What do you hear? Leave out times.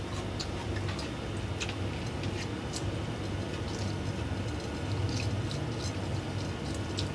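A person eating fried noodles with chopsticks: scattered faint clicks and quiet chewing over a steady low hum.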